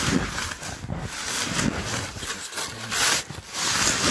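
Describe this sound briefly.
Snow shovel blade pushing and scraping through deep, soft snow.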